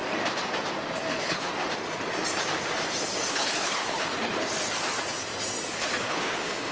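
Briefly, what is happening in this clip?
Intermodal freight train rolling past at speed: a steady rush and rattle of steel wheels on rail from double-stack container well cars and trailer-carrying flatcars, with thin high wheel squeal at times.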